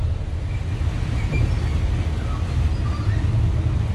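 Steady low vehicle rumble, with a few faint short chirps higher up.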